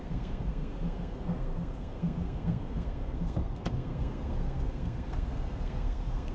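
Vehicle on the move: a steady low engine and road rumble, with no clear changes.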